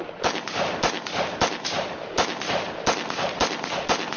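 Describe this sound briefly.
Semi-automatic AR-15 rifle fitted with a Sharps Rifle Company Relia-Bolt being fired.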